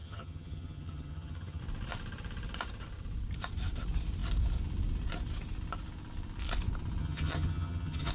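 Light clicks and knocks at uneven intervals as chilies and other sambal ingredients are handled and put together, over a steady low rumble that grows louder about three and a half seconds in.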